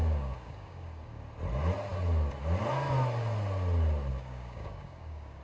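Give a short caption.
Exhaust of a 2016 Volvo XC70's 2.5-litre turbocharged five-cylinder engine at the tailpipes.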